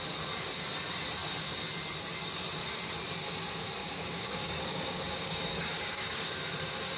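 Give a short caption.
Sawmill band saw running and cutting through a log as workers push it along the table into the blade: a steady mechanical whir with a strong hiss that swells and eases a little as the cut goes on.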